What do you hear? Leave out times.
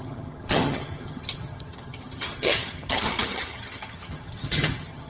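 Scattered metal clanks and clicks of a speed wrench and Model A Ford transmission parts being handled on a workbench.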